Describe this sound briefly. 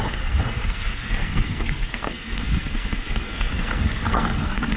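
Wind buffeting the microphone as a mountain bike runs fast downhill, with its tyres rumbling over grass and dirt and frequent short knocks and rattles as the bike hits bumps.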